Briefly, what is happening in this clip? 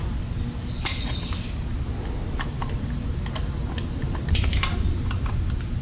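Scattered light metallic clicks and taps of a screwdriver and small parts against a tractor hydraulic pump as the cable-drive screw and adapter are worked into place, over a steady low hum.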